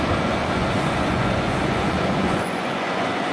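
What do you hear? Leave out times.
Edinburgh tram (CAF Urbos 3) running along street track.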